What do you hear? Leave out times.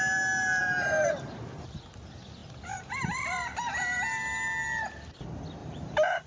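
Roosters crowing one after another.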